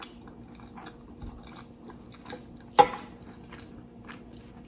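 Close-miked chewing of a mouthful of white rice, beans and stewed beef, with small wet mouth clicks. About three seconds in, a single sharp clack as a metal spoon is set down on the wooden board.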